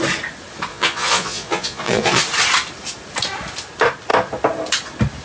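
Clear plastic cutting plate being set down and slid over a die and cardstock on a die-cutting machine's platform: an irregular run of clacks, taps and scraping slides, the sharpest about four seconds in, with a few heavier knocks near the end.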